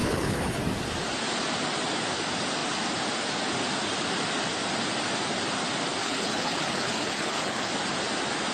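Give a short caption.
A river in flood: fast, turbulent muddy water making a steady dense rushing noise.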